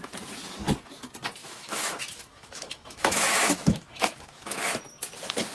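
Cardboard box and packing being handled: rustling and scraping with a couple of dull knocks, the loudest a long scrape about three seconds in.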